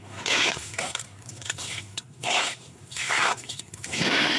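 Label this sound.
potting mix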